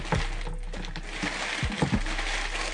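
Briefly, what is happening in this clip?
Packing paper crinkling and rustling as a hand digs through a cardboard box, with small knocks of the box and its contents.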